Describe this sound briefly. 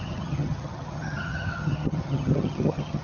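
Outdoor bird and insect sounds.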